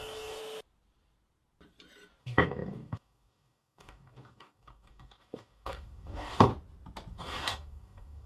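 Belt sander grinding the edge of a thin metal plate, cut off abruptly about half a second in. Then scattered clicks and a sharp metallic clank with a short ring as the metal piece is set down on the workbench. Near the end come knocks and clatter from wooden drawers and boxes being handled.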